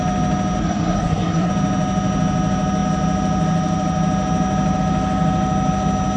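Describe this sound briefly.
Steady aircraft engine noise, as from the camera helicopter: a constant whine of several high tones over a low drone and hiss, with the main tone creeping slightly higher.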